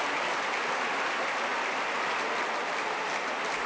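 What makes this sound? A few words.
applause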